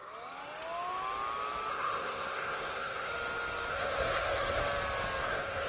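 Samsung Power Stick Pro VS8000 cordless stick vacuum switched on: its motor spins up with a rising whine to a steady high-pitched hum. It steps up in speed about three and a half seconds in and starts rising again near the end as the turbo mode is held on.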